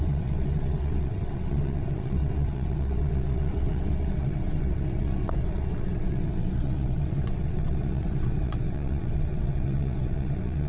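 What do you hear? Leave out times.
Steady low rumble inside a car's cabin: the car's engine running while it waits and inches forward in traffic. A few faint ticks can be heard over it.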